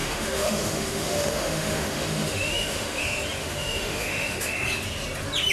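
Felt-tip marker squeaking on paper in short strokes as words are handwritten, faintly in the middle and most strongly near the end, over a steady low hum.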